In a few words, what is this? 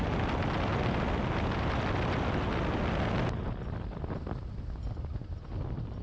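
wind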